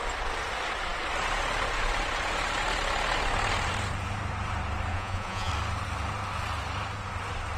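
MTZ-82 tractor's four-cylinder diesel engine idling steadily at a constant pitch, from about three and a half seconds in. Before that there is a broad rushing noise.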